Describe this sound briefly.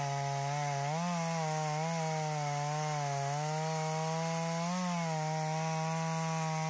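Stihl MS 250 two-stroke chainsaw cutting through a seasoned yellow locust log at full throttle.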